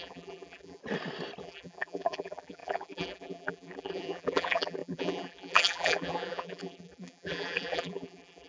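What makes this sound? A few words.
water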